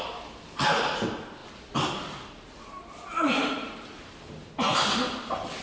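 A person's voice in loud, sudden sneeze-like bursts, about one a second, each dying away quickly.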